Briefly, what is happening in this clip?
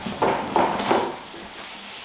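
Cardboard boxes scraping and rubbing as a boxed air fryer oven is slid out of its outer cardboard shipping carton, with several dull knocks as the boxes bump against each other and the worktop.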